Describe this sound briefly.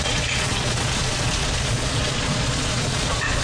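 Thin slices of chicken breast sizzling steadily as they pan-fry in oil in a frying pan.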